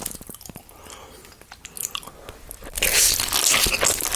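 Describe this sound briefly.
Close-miked chewing and crunching of pan-fried pollack-roe dumplings, the crisp fried skin crackling between the teeth.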